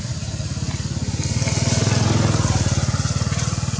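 A motor vehicle's engine running, getting louder about two seconds in and then slowly fading.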